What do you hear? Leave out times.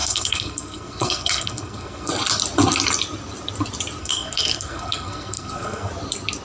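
A hand squeezing and mashing soaked, boiled tamarind in water in a steel bowl.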